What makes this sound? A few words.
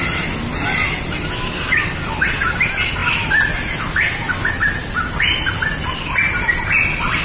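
cockatoo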